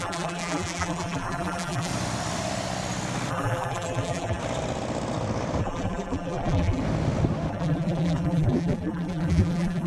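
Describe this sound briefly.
Old farm tractor engines running as a line of tractors drives past one after another, a steady low engine note over road noise.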